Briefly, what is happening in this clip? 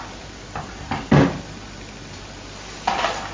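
Metal clicks and knocks of a steel guide bar being fitted onto a chainsaw body.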